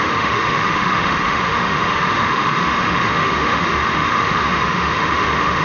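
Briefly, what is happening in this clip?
Metal lathe switched on and running steadily with a constant whine, a freshly sharpened twist drill in the tailstock chuck cutting into a spinning steel bar. The drill is cutting evenly, taking equal turnings off both sides.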